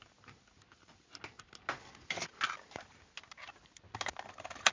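Hands handling a small plastic mouse housing and its cable: scattered light clicks and rustles, with one sharper click near the end.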